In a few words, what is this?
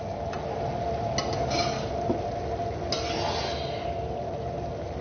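stir-frying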